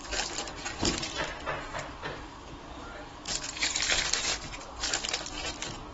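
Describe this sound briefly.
Foil trading-card pack wrappers being torn open and crinkled by hand, in a string of short crackling bursts with pauses between.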